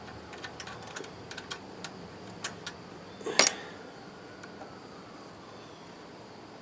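Small metallic clicks and taps of a screwdriver and loose bolts being worked against the carburetor mounting on a push mower's engine, with one louder clack about three seconds in.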